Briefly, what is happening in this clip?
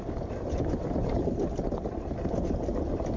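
Suzuki dirt bike engine running as the bike rides down a rough gravel trail, heard through the onboard camera microphone as a dense rumble with rattling.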